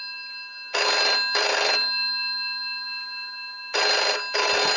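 An old rotary-dial telephone's bell ringing in two double rings, about three seconds apart, over a faint steady high tone.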